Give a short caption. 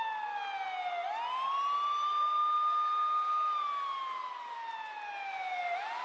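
Police siren wailing in a slow rise-and-fall cycle.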